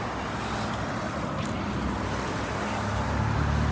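Street traffic noise, with a motor vehicle's low engine sound growing louder near the end as it comes closer.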